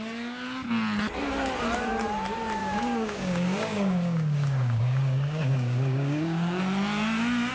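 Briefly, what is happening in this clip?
Rally car engines revving hard as cars pass on a stage. The pitch drops and climbs again and again with gear changes and lifts, with abrupt cuts from one car's pass to the next.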